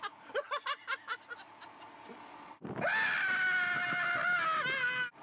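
A man in a fire engine's cab lets out a long, loud yell held on one pitch for about two seconds, wavering at the end before it cuts off abruptly. Before it come a run of short, rapid voice bursts.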